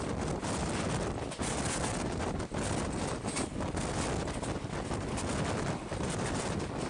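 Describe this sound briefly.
Loud, steady wind rushing over the microphone held out of a moving express train, over the running noise of its LHB passenger coaches on the track.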